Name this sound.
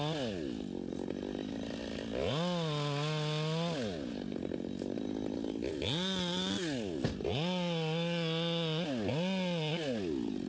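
chainsaw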